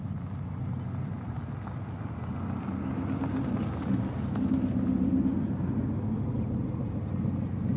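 Engines of cars and pickup trucks running as they roll slowly past, a steady low hum that grows louder from about two and a half seconds in.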